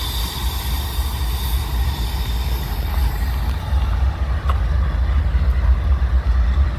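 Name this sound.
diesel locomotive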